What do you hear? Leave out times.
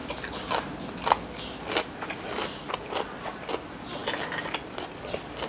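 A person chewing and biting into food close to the microphone, including raw vegetables, with many irregular sharp crunches and mouth clicks.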